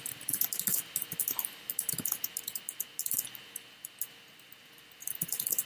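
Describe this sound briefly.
Typing on a computer keyboard: rapid runs of key clicks.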